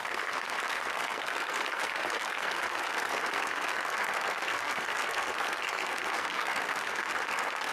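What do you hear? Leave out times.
A large audience applauding, starting abruptly and going on steadily and at length.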